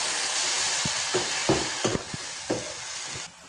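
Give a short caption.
Onion paste sizzling and frying in hot oil in a metal kadai, with a steel spoon scraping and knocking against the pan as it is stirred.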